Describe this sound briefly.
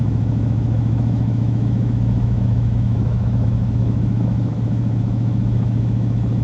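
A 1974 Chevrolet Corvette's V8 engine running steadily on the road, heard from the open cockpit with the top off.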